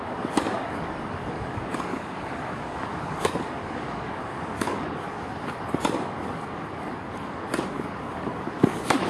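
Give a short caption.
A tennis rally.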